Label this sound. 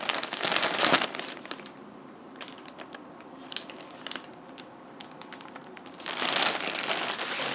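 plastic wrap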